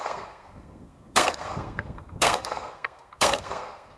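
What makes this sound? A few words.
pistol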